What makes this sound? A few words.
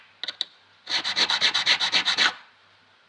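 fret sanding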